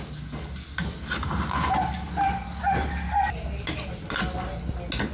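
A spoon stirring shredded young coconut through thick caramelized muscovado sugar in a metal pot, with a few sharp knocks of the spoon against the pot.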